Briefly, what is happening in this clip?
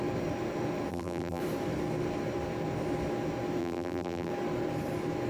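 A steady mechanical hum with a few constant tones running through it, unchanging in level.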